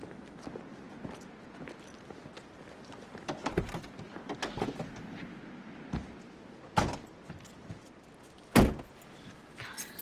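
Footsteps and handling noises, then a car door opening and shutting, with the loudest thud about eight and a half seconds in. Keys jangle near the end.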